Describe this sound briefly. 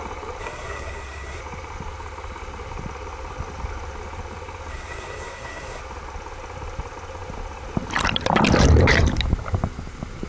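Underwater ambience picked up through a camera housing.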